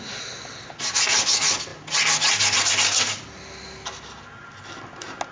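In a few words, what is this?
rubbing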